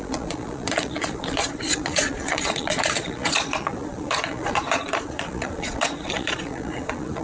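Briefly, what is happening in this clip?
Cat biting and chewing a plastic wireless computer mouse.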